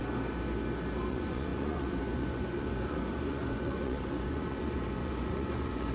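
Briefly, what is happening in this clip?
Steady mechanical drone with a low hum and a few faint whining tones above it, unchanging throughout, with an occasional faint click.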